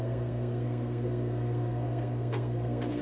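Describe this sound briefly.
Industrial lockstitch sewing machine running, its motor humming steadily as it stitches down a folded fabric edge.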